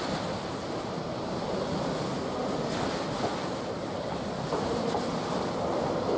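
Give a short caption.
A train running on the rails: a steady rushing rumble of wheels and wagons, with a few light clicks.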